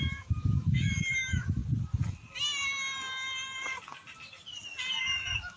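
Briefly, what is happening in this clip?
Cat meowing repeatedly, several drawn-out meows in a row.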